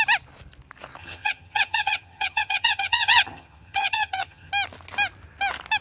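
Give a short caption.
Rubber squeaky ball toy squeezed over and over.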